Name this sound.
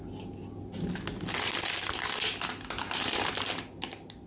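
crinkling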